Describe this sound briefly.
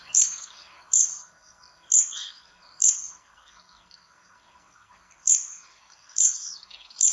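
Zitting cisticola singing.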